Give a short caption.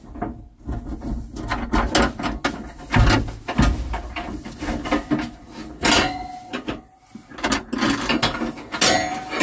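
Handling knocks, rattles and sharp clicks at irregular intervals as a Mr. Heater Buddy portable propane heater is set up and lit.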